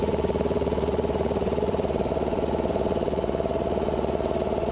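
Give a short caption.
Engine of a bomb lift truck, used for loading weapons, running steadily.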